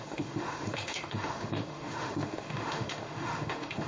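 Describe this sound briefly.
Hand-cranked metal meat grinder turning as it grinds ice cream: its auger and cutter scrape and rub with clicks all through.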